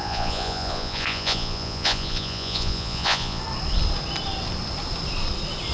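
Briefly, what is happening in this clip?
Tropical morning ambience.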